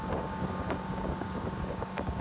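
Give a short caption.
Outboard motor of an inflatable boat running steadily at speed.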